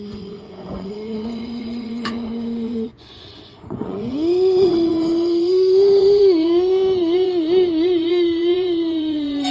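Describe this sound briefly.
A child making car engine noises with his voice: long wavering hums that rise and fall in pitch like an engine revving, ending in a long falling glide. A few sharp knocks of the die-cast toy cars on the table.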